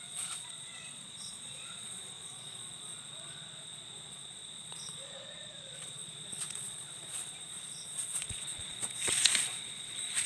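Insects droning steadily at a high pitch, over a faint low hum. Footsteps and a few sharp knocks and rustles come near the end, the loudest part.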